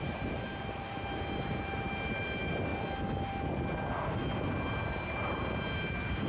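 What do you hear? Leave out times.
Jet aircraft engines at an airport: a steady high whine over a broad rumble, with irregular gusty surges in the low end.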